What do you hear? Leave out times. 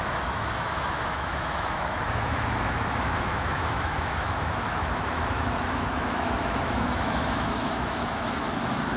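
Steady multi-lane highway traffic: tyre and engine noise, with the low drone of heavy diesel trucks passing, swelling and fading as each goes by.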